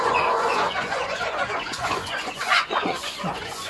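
Domestic chickens clucking, many overlapping calls at once, with one louder sharp sound about two-thirds of the way in.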